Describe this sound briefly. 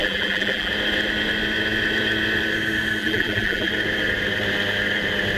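Moped's small two-stroke engine running steadily under way, with wind and road noise.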